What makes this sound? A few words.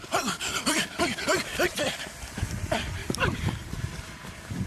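voice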